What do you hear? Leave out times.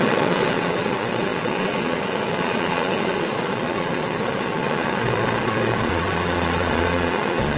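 Small handheld gas torch burning with a steady hiss, its blue flame heating a brass threaded insert so it melts into an HDPE plastic plate.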